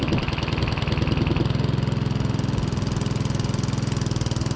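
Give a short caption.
Mountfield 474 SP petrol lawnmower engine being pull-started.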